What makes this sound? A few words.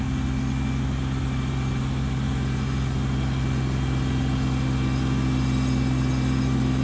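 tractor engine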